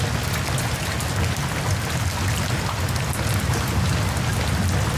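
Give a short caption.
Steady rain falling on forest foliage: a low, even rush with many individual drops heard as small sharp ticks.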